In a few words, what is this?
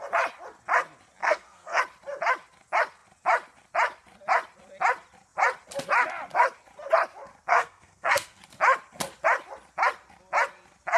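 dog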